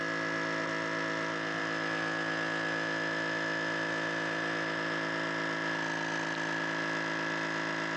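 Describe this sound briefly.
A vacuum sealer's pump motor running with a steady hum as it draws the air out of a bag.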